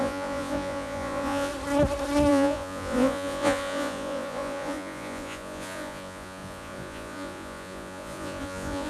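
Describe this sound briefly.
Africanized honey bees buzzing around an open hive, a steady hum whose pitch wavers as bees fly past. A few sharp knocks cut through it.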